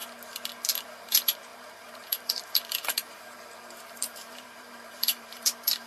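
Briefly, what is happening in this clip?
Scattered small metallic clicks and clinks as a screwdriver and metal lamp-socket parts (terminal screws, a threaded nipple, the socket shell) are handled and tightened.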